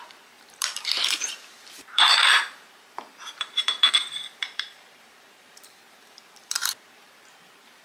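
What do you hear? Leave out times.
Metal spoon and wooden spoon clinking and scraping against a stoneware bowl and a skillet while dumplings are scooped and eaten.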